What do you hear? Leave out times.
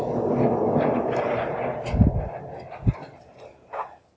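Vertical sliding chalkboard panels being pushed along their tracks.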